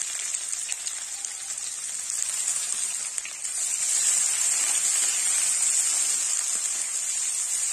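Chopped onions sizzling in hot mustard oil in a kadai as they are stirred, a steady frying hiss that grows louder about three seconds in.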